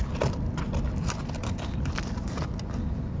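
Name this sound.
stones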